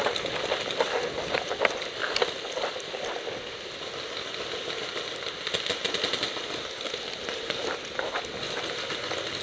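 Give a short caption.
Paintball markers firing, with sharp pops in irregular rapid strings over a steady hiss of movement noise on the camera microphone.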